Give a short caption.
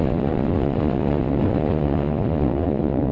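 Wind buffeting a GoPro's microphone in flight on a tandem paraglider.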